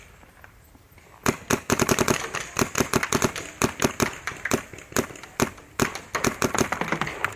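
Paintball marker firing in quick, uneven strings of sharp shots, some thirty in all, starting about a second in.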